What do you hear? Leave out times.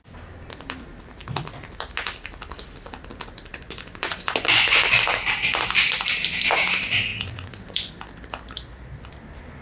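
Hands massaging a head, rubbing and pressing on hair, ears and skin, giving scattered short crackles and rustles.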